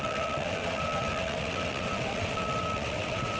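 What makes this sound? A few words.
backup alarm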